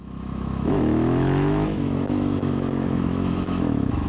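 Husqvarna 701 Supermoto's single-cylinder engine accelerating under way. The sound fades in, the engine note climbs for about a second, drops at a gear change, and rises again near the end.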